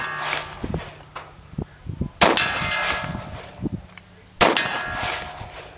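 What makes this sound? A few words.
pistol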